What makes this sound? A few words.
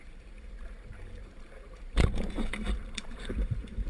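speargun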